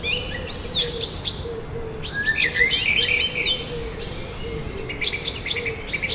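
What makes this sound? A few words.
songbird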